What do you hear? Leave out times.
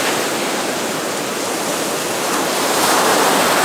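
Gulf of Mexico surf.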